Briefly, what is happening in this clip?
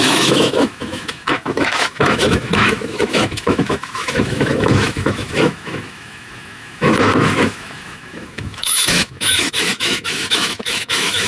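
Workshop sounds of a plastic PVC pipe cap being handled on a wooden bench: knocks, clicks and rubbing.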